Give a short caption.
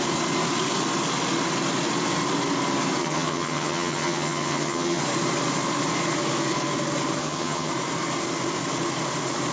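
CNC diamond wire saw running steadily as its wire cuts through a granite block under a stream of cooling water: an even machine drone with a few steady tones in it.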